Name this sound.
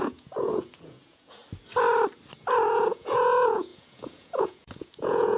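cat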